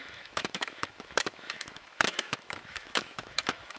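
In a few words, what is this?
camera handling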